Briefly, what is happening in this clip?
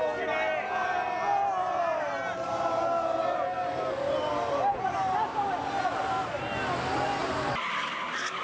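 Tyres squealing as a car spins donuts, the engine revving up and down in sweeps.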